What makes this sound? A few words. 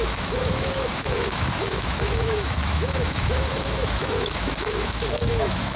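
bird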